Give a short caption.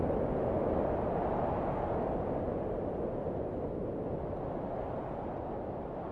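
The soundtrack's closing noise.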